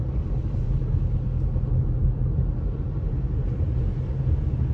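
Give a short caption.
Inside a moving car's cabin, a steady low hum from the engine mixes with the rumble of snow tires on a wet, snow-dusted road.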